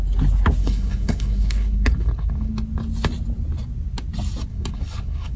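Handling of a paperback picture book: scattered clicks and taps of fingers and paper on the cover, the sharpest a little under a second in, over a low steady hum.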